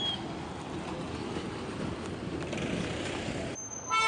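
Steady outdoor engine and vehicle noise, with a short rising chirp right at the start. After a cut near the end, a loud horn toot.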